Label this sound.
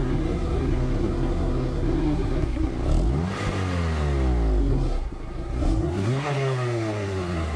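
car exhaust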